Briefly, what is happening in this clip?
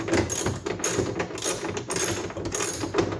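Hand ratchet with a 10 mm socket clicking quickly and evenly as it is worked back and forth, snugging a plastic grille's retaining nut.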